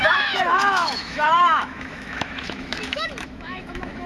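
Young voices calling out in long, rising-and-falling shouts for the first two seconds, then quieter talk with a few sharp clacks of skateboards on concrete.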